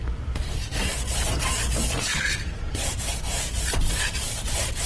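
Wire brush scrubbing paint thinner back and forth across the deck of a 5.3 L LS V8 engine block, a quick run of scratchy strokes with a short lull midway, working off old head gasket material.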